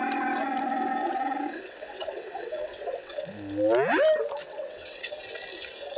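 Humpback whale calls heard underwater: a held, steady moan for the first couple of seconds, then about four seconds in a whoop that sweeps steeply up from low to high pitch, over a faint underwater crackle.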